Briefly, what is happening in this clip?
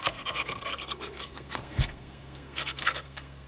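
Irregular scratching, scraping and clicking of a plastic quilting ruler being waggled while a cat bats and claws at it, over a faint steady low hum.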